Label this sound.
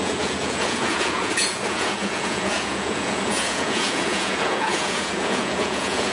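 freight train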